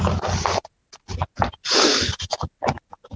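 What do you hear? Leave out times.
Breathing and rustling close on a phone's microphone while walking: irregular bursts of breath and rubbing noise with short gaps between.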